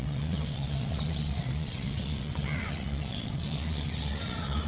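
Outdoor ambience: a steady low rumble with birds chirping now and then.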